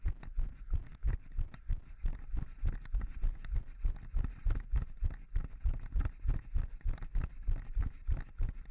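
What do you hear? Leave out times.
Running footsteps on a leaf-strewn dirt trail, carried as heavy thuds through the camera worn or held by the runner.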